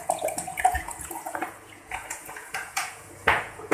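Water poured from a plastic bottle into a glass blender jug, gurgling and splashing as it fills, then tapering off about halfway through. Two short knocks near the end.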